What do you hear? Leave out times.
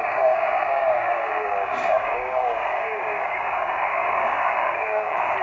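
An Elecraft KX2 transceiver's speaker playing voice signals received on the 20-metre amateur band, thin and narrow-sounding voices over steady hiss.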